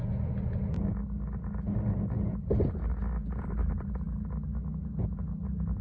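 Log truck's engine running, heard from inside the cab: a steady low rumble with faint rattles on top.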